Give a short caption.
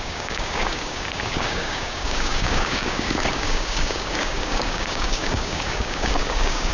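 Footsteps on a stony dirt track, an irregular run of steps, over a low steady rumble.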